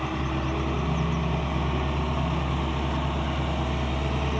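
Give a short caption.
Daewoo Solar 130 wheeled excavator's diesel engine running steadily as the machine works to free itself from soft dirt.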